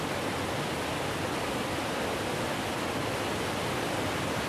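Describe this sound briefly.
Steady rushing of a large waterfall, Kurokuma Falls with its 85 m drop, as an even hiss with no separate events.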